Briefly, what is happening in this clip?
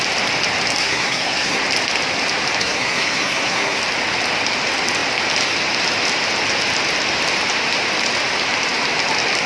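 Steady rain falling on corrugated metal roofs, a dense, even patter that holds at the same level throughout.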